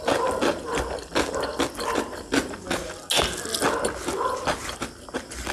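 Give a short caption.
Close-miked eating sounds: a man chewing and crunching cucumber and pork with rice, with frequent sharp wet smacks and clicks of the mouth and fingers.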